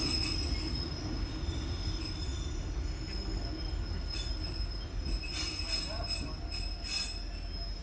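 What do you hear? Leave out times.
Vintage electric railcar heard from inside the passenger car: the steady low rumble of the wheels on the rails.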